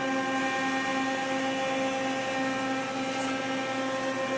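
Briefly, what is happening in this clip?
Powered-up 1997 Mazak QT-20 CNC lathe humming steadily at standstill, its electrical cabinet cooling fans running, with several steady tones in the hum.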